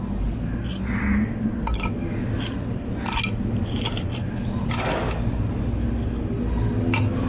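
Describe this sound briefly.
Papadam being snapped and crumbled by hand into a plastic chopper jar: irregular dry crackles and snaps.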